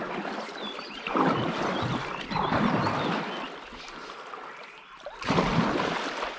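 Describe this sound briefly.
Stand-up paddleboard paddle strokes.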